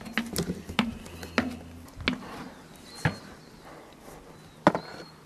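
Footsteps on the boards of a footbridge: a run of irregular knocks, with the loudest steps about midway and near the end.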